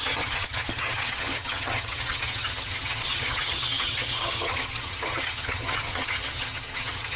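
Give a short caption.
Bata fish sizzling and crackling as they shallow-fry in hot soybean oil in a kadai.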